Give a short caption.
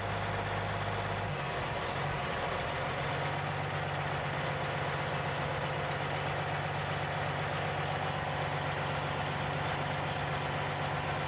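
Caterpillar 3406 inline-six turbo diesel of a 1998 Kenworth T600 semi truck running steadily at idle.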